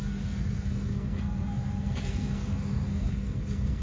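Argo Wilis passenger train heard from inside its executive coach, pulling slowly away from a station stop: a steady low rumble and hum, with faint thin high whines and a light knock about two seconds in.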